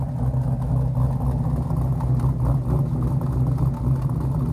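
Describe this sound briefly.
Chevrolet LS3 6.2-litre V8 in a 1961 Corvette running at a steady idle, warming up after a cold start.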